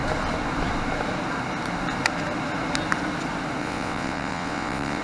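Cabin noise inside a moving 2018 Nova Bus LFS diesel transit bus: a steady drone of engine and road noise, with a few short sharp clicks or rattles a little past the middle.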